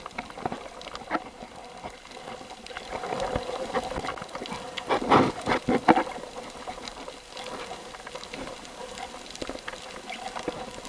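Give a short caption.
Underwater sound picked up by a camera in a waterproof housing: irregular clicks and crackles, bunched in clusters.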